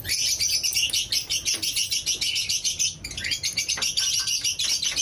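A flock of small caged birds chirping and chattering in a dense, rapid, continuous stream of short high calls.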